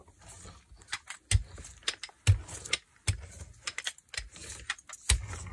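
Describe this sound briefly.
Paper being pressed and rubbed down onto a gel printing plate by hand and with a clear hand roller.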